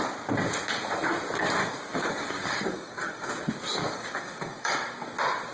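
Footsteps on a hardwood floor: scattered knocks and clicks, the two loudest about four and a half seconds in, half a second apart.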